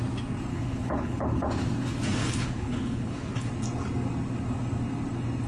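Three quick knocks on a hotel room door, about half a second in, over a steady low hum.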